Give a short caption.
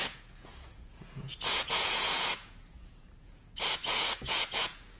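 Aerosol carburetor cleaner hissing out through its straw onto a two-stroke moped carburetor in repeated bursts.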